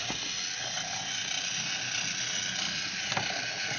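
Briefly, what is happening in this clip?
Battery-powered toy train's small motor and gears running steadily, a mechanical whirr, as it tows boxcars around the track.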